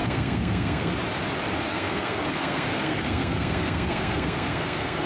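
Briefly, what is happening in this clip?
Heavy rain falling steadily.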